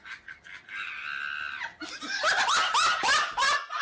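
A held high tone for about a second, then a loud run of about five short cries, each falling in pitch, over the last second and a half, like a laugh or a scream.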